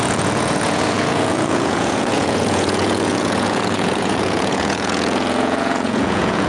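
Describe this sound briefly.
A steady stream of motorcycles, mostly Harley-Davidson V-twin touring bikes, riding past one after another, their engines running loudly with no break.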